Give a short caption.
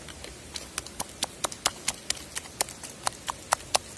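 Metal pestle pounding cooked lamb, potatoes and chickpeas in a stainless steel bowl, mashing them into the paste of dizi: sharp, repeated knocks and clinks of metal on meat and bowl.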